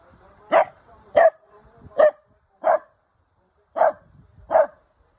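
A dog barking six times in short, separate barks, four in quick succession and then two more after a brief pause.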